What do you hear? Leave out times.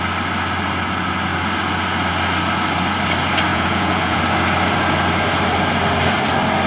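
Deutz tractor pulling a Claas Rollant round baler while baling straw.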